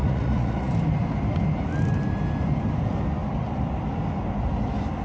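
Keio Line electric commuter train running through a tunnel, heard from the front of the train: a steady low rumble of wheels on rails, with a few faint, brief high tones over it.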